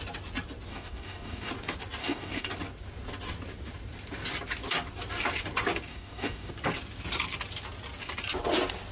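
Telescoping titanium wood-stove pipe being handled and extended, its metal sections sliding and clinking in scattered clicks and knocks, the loudest a sharp knock about four and a half seconds in.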